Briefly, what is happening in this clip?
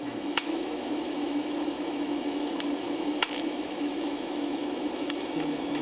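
TIG welding arc on sheet steel, a steady hiss and buzz, with a couple of sharp clicks.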